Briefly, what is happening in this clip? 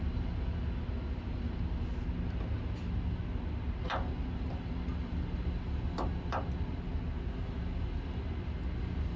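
Clicks from the steering-gear pinion being test-fitted into the rack.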